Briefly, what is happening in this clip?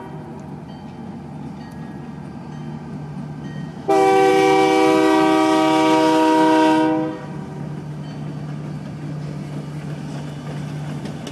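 Diesel locomotive air horn sounding a multi-note chord.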